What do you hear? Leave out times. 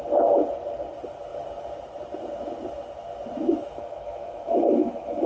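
Bowel sounds from digestion after a meal, picked up by a Facelake handheld fetal Doppler probe on the lower belly and played through its speaker.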